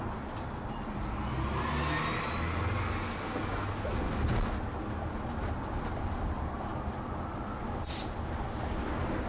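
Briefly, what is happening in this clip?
Road and engine noise of a car driving through city traffic.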